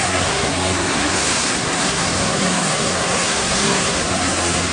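Boat engine running steadily at trolling speed, a steady low hum, under the rush of water from the wake.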